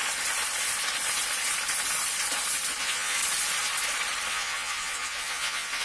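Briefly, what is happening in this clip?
Ginger and garlic paste sizzling in hot oil in a metal kadai.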